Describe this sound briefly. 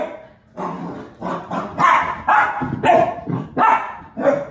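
Bernedoodle puppy barking in two quick runs.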